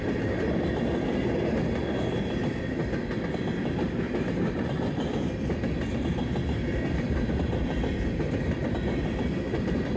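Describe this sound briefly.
Freight cars of a Union Pacific manifest train rolling past, a steady rumble with the clatter of wheels over the rails.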